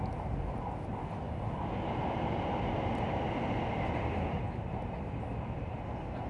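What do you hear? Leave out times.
Cabin running noise of a Taiwan High Speed Rail 700T electric train at speed: a steady rumble and rush heard from inside the passenger car.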